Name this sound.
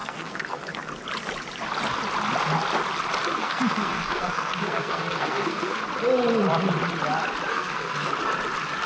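river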